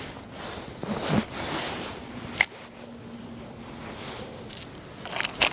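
Fishing gear being handled: sharp clicks and rustling as a spinning rod and reel are worked, with a quick cluster of plastic clicks near the end as a clear plastic tackle box is snapped open.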